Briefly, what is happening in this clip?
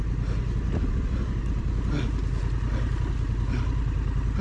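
Honda Africa Twin CRF1100's parallel-twin engine running loudly as the bike is ridden off-road.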